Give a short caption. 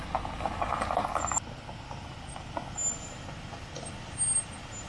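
Camper van creeping down a gravel track: tyres crunching and popping over loose stones, over a low engine rumble.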